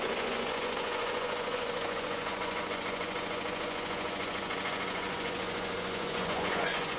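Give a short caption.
LG front-loading washing machine on its spin cycle, running with a steady hum and rattle. It is shaking hard because there are no foam pads wedged alongside it.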